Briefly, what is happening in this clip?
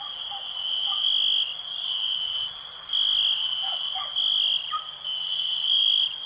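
Night chorus of insects and frogs.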